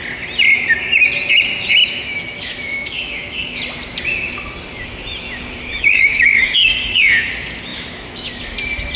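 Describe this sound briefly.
Many small birds chirping and singing at once, a dense chorus of short rising-and-falling chirps over a faint hiss.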